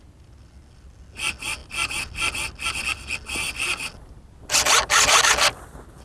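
Quick rustling swishes of footsteps through tall grass, about four a second, getting much louder about four and a half seconds in as they come close.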